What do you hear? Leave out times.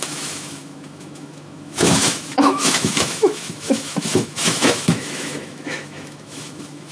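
Thin plastic bag crinkling and rustling in irregular bursts as a cat shifts and paws inside it.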